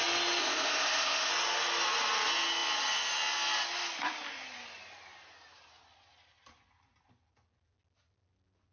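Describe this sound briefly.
A corded circular saw spins up with a rising whine and cuts through a plywood panel.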